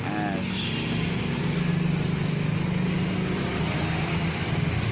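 An engine running steadily close by, growing a little louder about two seconds in.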